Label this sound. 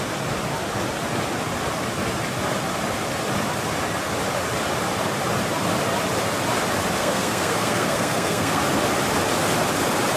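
water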